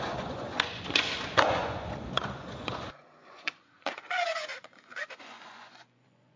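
Skateboard wheels rolling on concrete, with several sharp clacks of the board hitting the ground. After a sudden cut the rolling stops and a few quieter, separate board clacks follow.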